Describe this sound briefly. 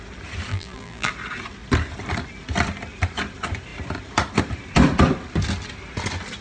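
Irregular clicks and light knocks of hands handling red shallots and setting them on a plate of papaya salad.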